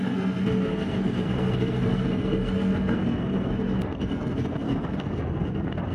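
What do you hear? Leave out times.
Passenger ship's engines droning steadily, heard on board: a low hum under a rushing noise.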